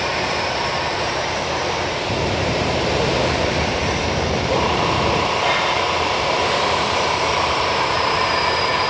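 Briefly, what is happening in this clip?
Metal-cutting band saw running with a steady machine drone.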